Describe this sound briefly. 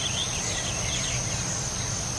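Night-time outdoor ambience: a steady high chirring of insects over a low distant hum, with scattered faint chirps coming in small clusters.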